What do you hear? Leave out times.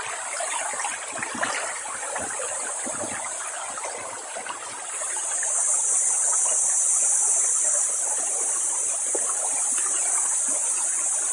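Shallow river water running and trickling over and between rocks, a steady burbling with no single splashes standing out.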